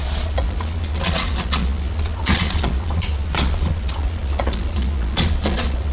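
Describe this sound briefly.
Irregular light clicks and taps of 3D-printed plastic clock parts as the front frame is pressed down and the gear arbors are wiggled into their holes, over a steady low hum.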